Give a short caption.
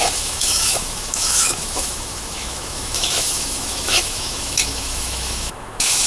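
Shrimp sautéing in spiced oil in an iron karahi, sizzling steadily, while a metal spatula scrapes and clinks against the pan as it is stirred.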